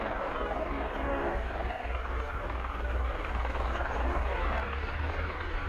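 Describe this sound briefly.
A helicopter flying low overhead with a pulsing rotor beat, mixed with the steady drone of the Avro Lancaster's four Rolls-Royce Merlin piston engines.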